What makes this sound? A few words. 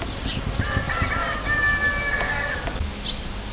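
rooster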